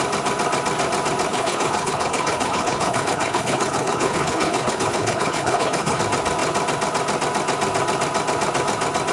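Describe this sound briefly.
CNY E900 portable embroidery machine stitching a design: a fast, even needle rattle over a steady motor hum, unbroken throughout.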